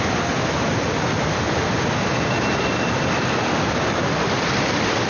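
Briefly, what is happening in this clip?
Waterfall water rushing down rock, a steady, fairly loud noise, swollen by recent rain.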